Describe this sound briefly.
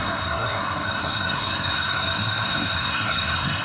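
Claas Lexion tracked combine harvester running steadily while cutting wheat: the droning hum of its engine and threshing machinery.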